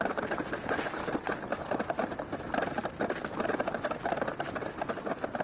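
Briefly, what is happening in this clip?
Cheap Mongoose bike converted with a 48-volt front hub-motor kit, riding over rough grass: a continuous rattling and clattering full of rapid small knocks as the frame and rear-mounted battery are jolted. The rider puts the rattle down to the battery sitting on a flimsy rear rack.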